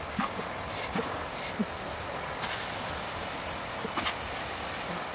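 Several light knocks and taps as bamboo shoots, lemongrass and pieces of fish are set down by hand in a large metal wok, over a steady background hiss.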